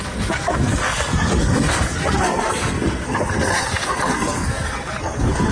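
Footsteps splashing and sloshing through shin-deep floodwater as people wade along, with wind noise on the microphone.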